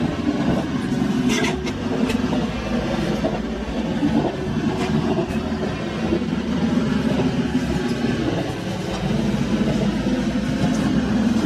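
Electric train running into a station, heard from inside its front car: a steady rumble of wheels on rail, with a few sharp clicks as the wheels cross rail joints and points.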